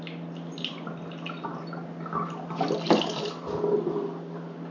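Liquid poured from a stainless steel bowl through a funnel into a bottle, trickling and splashing unevenly.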